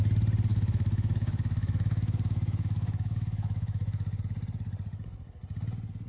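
Motorcycle engine running steadily with an even pulse, slowly getting quieter, with a brief dip about five and a half seconds in.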